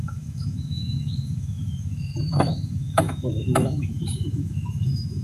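Steady low rumble of wind and water around a small wooden fishing boat, with three sharp knocks about two and a half to three and a half seconds in and faint, short, high chirps scattered throughout.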